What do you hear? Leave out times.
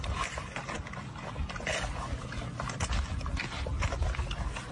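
Beagle puppies eating noisily from metal bowls: chewing and lapping, with frequent short scrapes and clicks of the bowls on the ground.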